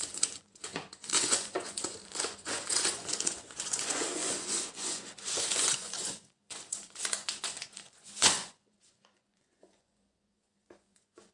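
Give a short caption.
Plastic-wrapped wafer packets crinkling as they are handled and pulled out of a cardboard carton.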